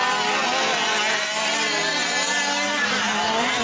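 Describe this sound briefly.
Several gas-powered 1/5-scale RC off-road trucks racing, their small two-stroke engines overlapping, each rising and falling in pitch as it is throttled on and off.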